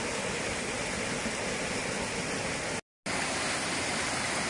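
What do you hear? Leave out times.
Small mountain stream splashing over rocks in little cascades: a steady, even rushing of water.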